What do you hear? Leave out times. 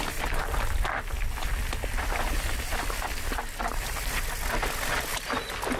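Scott Spark RC 900 cross-country mountain bike descending rocky singletrack: knobby tyres crunching over loose gravel and stones, with steady clicks and knocks as the bike clatters over rocks, and a low wind rumble on the camera's microphone.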